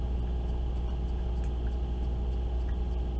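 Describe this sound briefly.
A steady low hum of room noise.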